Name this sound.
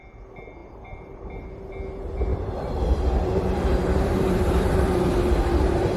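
train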